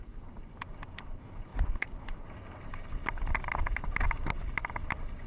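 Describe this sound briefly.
Mountain bike riding down a dirt and loose-rock downhill trail: a steady rush of tyres on dirt, broken by frequent sharp clatters and knocks from the bike's chain and frame as it goes over bumps.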